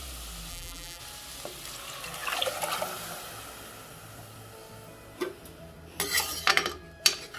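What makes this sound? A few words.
spoon stirring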